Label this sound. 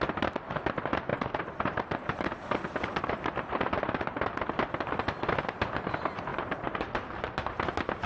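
fireworks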